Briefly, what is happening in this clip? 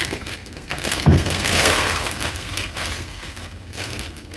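Plastic packaging crinkling and rustling as it is handled.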